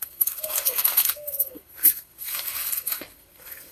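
Scissors cutting the thin black plastic-bag covering of a homemade kite, with the plastic crinkling. The loudest sound is a sharp snip of the blades just after two seconds in.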